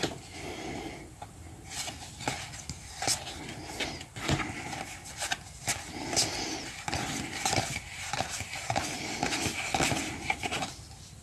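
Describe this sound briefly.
Magic: The Gathering trading cards being handled and flipped, with scattered soft clicks and slides of card against card.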